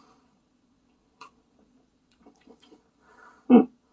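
A man sipping beer from a glass, with a few soft mouth clicks and swallows, then a short appreciative "hmm" near the end.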